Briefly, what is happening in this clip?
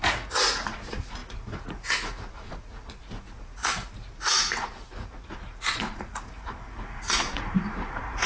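Close-up eating sounds of fufu and slimy okra soup eaten by hand.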